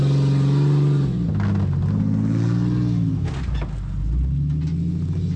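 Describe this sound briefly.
Tow truck's engine revving hard under load as it drags a chained bus, its rear wheels spinning in loose dirt.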